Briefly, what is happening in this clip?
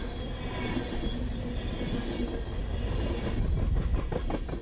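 Tank cars of a unit oil train rolling past, with a continuous rumble and rattle of wheels and trucks, a thin high wheel squeal, and occasional sharp clacks.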